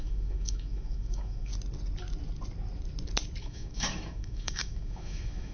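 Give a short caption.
Small clicks, taps and crinkly rustling as two Aiwa alkaline AA batteries are handled and knocked against each other in the fingers.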